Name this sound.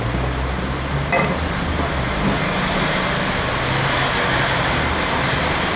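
ingot mould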